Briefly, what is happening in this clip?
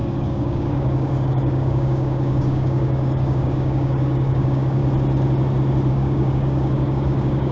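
Mercedes-Benz O530 Citaro facelift articulated bus heard from inside while under way: a steady engine drone with road noise.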